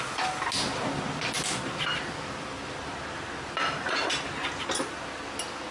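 Metal clinks and knocks of a utensil against an aluminium cooking pot, in a few short clusters.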